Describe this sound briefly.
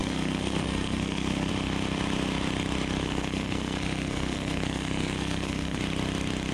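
Stock garden tractor's engine idling steadily at close range, holding an even pitch with no revving.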